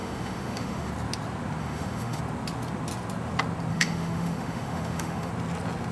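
Metal spoon clicking and tapping against a small glass as yogurt and fruit are spooned in: a scatter of light ticks, the two sharpest a little past the middle, over a steady low background hum.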